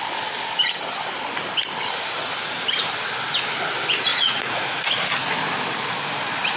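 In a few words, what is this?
animal calls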